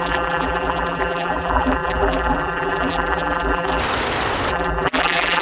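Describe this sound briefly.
Vintage tractor engines running steadily while pulling ploughs through the soil.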